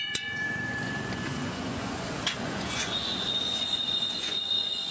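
A metal spatula clangs once against an iron griddle just after the start and rings briefly. From about three seconds in, a steady high squeal sounds over a low background rumble.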